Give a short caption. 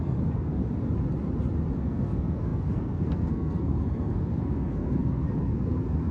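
Steady cabin noise of an Airbus A321 in flight: an even rush of airflow and engine noise, heaviest in the low range, with a faint steady tone riding on top.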